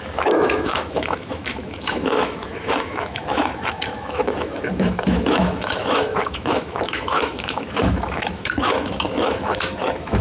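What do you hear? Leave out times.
A person eating a mutton curry meal, chewing and biting with irregular wet smacks and clicks of the mouth.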